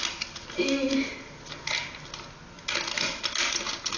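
Powder bleach being poured from a sachet into a plastic cup: the packet crinkling, with light ticks and taps against the cup and a cluster of sharp ticks about three seconds in.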